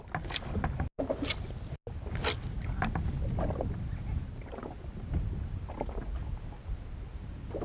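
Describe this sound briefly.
Sea water lapping and slapping against the hull of a drifting Sea-Doo jet ski, over a steady low rumble.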